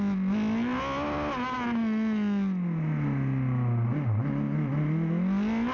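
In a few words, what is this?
race car engine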